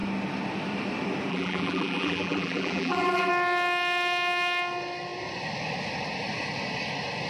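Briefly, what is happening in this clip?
WAG-5 electric locomotives hauling a goods train approach and pass close by, their running noise growing louder.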